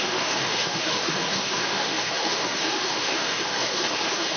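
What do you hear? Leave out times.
Rain falling steadily on a tiled roof: an even, unbroken hiss of many drops.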